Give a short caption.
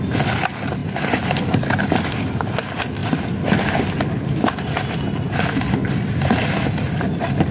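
A hand mashing and squeezing chopped stems and leaves with jaggery in a stainless steel bowl: irregular crackling and clicking as the pieces are crushed and stirred.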